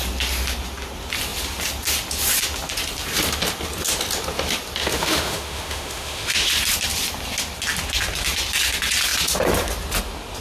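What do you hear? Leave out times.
A Chihuahua's claws clicking and tapping on a laminate floor as it moves about.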